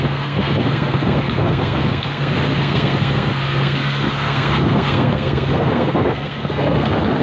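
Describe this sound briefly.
Motor bangka's engine running with a steady low drone while the boat is under way, under heavy wind noise on the microphone and the rush of sea water.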